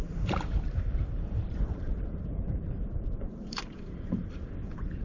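Wind rumbling on the microphone, with a few light knocks against the kayak now and then, the sharpest about three and a half seconds in.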